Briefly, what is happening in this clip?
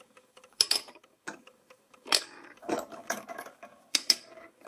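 Cast copper and brass coins and bars clinking as they are handled and set down.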